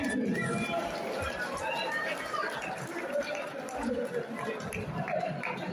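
Indistinct voices chattering, with one voice standing out just after the start, then a mixed murmur of several people.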